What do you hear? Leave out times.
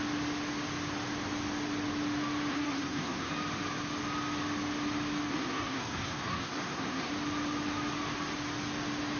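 Water bottling line machinery running: a steady mechanical hum with one constant low tone under an even high hiss.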